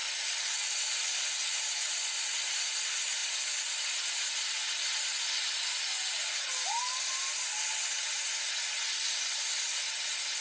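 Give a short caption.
Gas blowtorch flame hissing steadily as it chars the cut face of a log slice.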